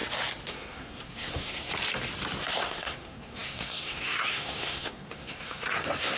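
Paper pages of a handmade junk journal being turned by hand: soft paper rustles and flaps in several short bursts.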